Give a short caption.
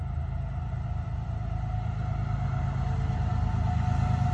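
A CSX diesel freight locomotive passing close.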